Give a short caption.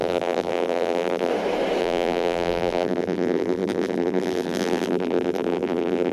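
Blower-fed gas forge being lit with a hand torch: a soft hiss.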